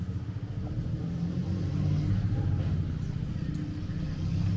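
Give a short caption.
Street traffic: motor vehicles running.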